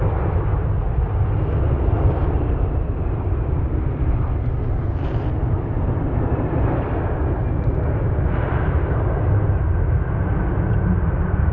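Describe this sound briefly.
Airbus A330-223 jet with Pratt & Whitney PW4168A turbofans on final approach and landing: loud, steady jet engine noise.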